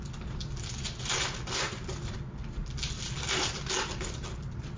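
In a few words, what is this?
keyboard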